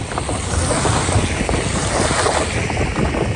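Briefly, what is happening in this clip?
Car driving on a snowy road with snow chains on its tyres.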